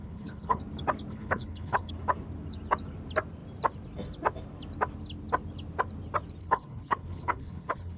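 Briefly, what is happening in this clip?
Newly hatched chicks peeping: a stream of short, high, downward-sliding peeps from several chicks at once.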